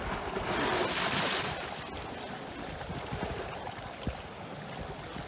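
Lake waves splashing and washing into a gap between shoreline rocks, one wave breaking louder about one and a half seconds in, with wind rumbling on the microphone.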